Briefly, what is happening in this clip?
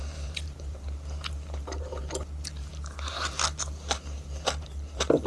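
Close-miked chewing and biting of mouthfuls of bibimbap rice, with small clicks and scrapes of chopsticks in a plastic bowl, over a steady low hum.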